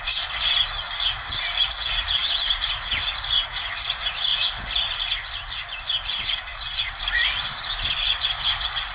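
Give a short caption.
Birds chirping continuously, many short calls overlapping, over a steady hiss.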